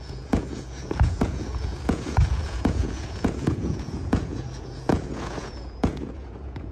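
Aerial fireworks going off: about a dozen sharp bangs at uneven spacing from bursting shells, two of them louder than the rest, with crackling between them.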